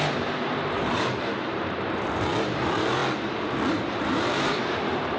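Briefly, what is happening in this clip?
Monster truck's supercharged V8 engine revving hard and loud, its pitch rising and falling again and again as the truck drives and wheelies on the dirt track.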